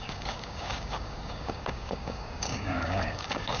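Hands working in gravelly bonsai soil, pulling a dead tree and its roots out: soft scraping and rustling with a few sharp clicks and knocks, one about two seconds in.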